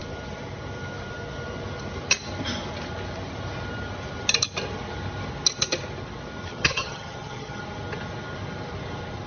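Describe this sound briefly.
Pillar drill boring into a steel truck wheel hub through a jig plate.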